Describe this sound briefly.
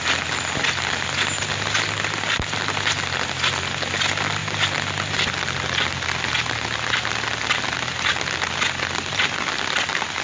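Steady rain pattering, a dense run of fine drops.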